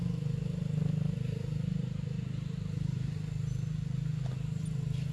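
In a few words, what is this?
engine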